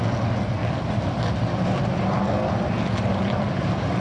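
A field of late model stock cars running laps around an asphalt oval, their engines merging into one steady drone.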